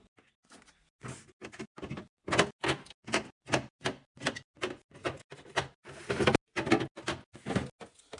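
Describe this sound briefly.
Bottles and cans being set down on a refrigerator's plastic shelves and door bins, a quick run of knocks and clunks.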